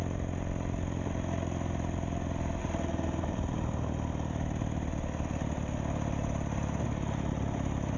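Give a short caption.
Engine of a 1920 Douglas W20 motorcycle, a flat-twin, running steadily while the bike cruises at road speed.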